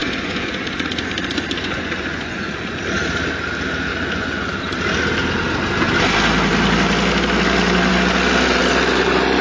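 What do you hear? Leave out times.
Leopard 1-based tracked armoured vehicles driving on a sandy track, their ten-cylinder diesel engines running steadily with a high whine over the low engine note.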